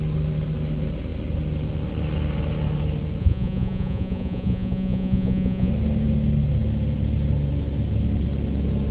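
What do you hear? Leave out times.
A car engine running with a low rumble.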